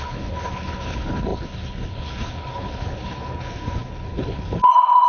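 Strong wind buffeting the microphone, a dense low rumble. About four and a half seconds in, all of it cuts out and a loud, steady high beep sounds for about a second.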